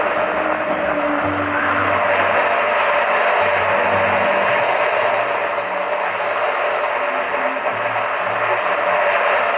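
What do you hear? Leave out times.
Old-time radio audio heard through heavy static.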